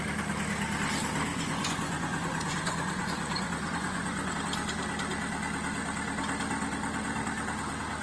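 Suzuki Samurai off-road truck's engine running steadily at low revs as it crawls over rocks.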